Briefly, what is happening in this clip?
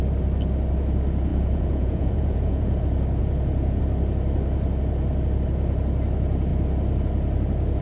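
Cessna 175's piston engine and propeller running steadily, heard from inside the cabin.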